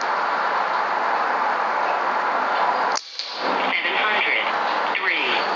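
A single sharp crack from a .22 Umarex Notos pre-charged pneumatic air carbine firing one pellet, a little over three seconds in. Before it there is a steady background hiss.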